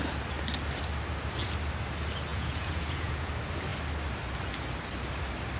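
Footsteps crunching and trekking-pole tips clicking on a gravel trail over a steady outdoor hiss, with a short run of high bird chirps near the end.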